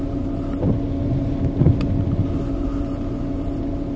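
Vehicle engine idling, heard from inside the cabin as a steady low hum, with a brief slightly louder sound about two seconds in.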